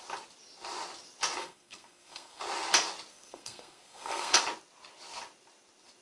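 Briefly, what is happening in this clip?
Chain and guide bar of an Intertool DT 2204 electric chainsaw clinking and sliding by hand as the chain is adjusted on the bar. It comes as a series of short clatters.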